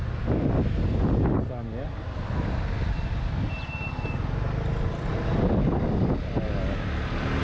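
Revolt Volta RS7's 125cc GY6-type single-cylinder four-stroke scooter engine running under way, with wind noise on the helmet microphone. The engine and wind ease off as the scooter slows for a turn, then build again as it picks up speed.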